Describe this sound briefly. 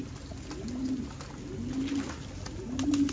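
Lahore pigeons cooing.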